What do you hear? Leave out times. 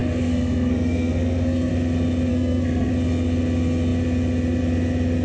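Tow truck running while its hydraulics lower the towed van.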